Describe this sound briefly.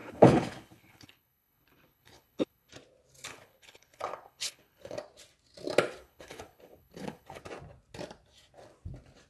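Cardboard being cut out with scissors.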